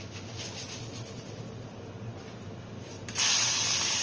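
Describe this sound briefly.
Blanched pork belly going into a hot pan and sizzling.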